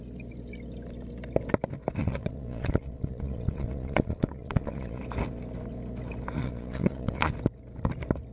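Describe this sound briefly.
Aerated aquarium water heard from inside an underwater camera housing: a steady muffled bubbling wash with a low hum.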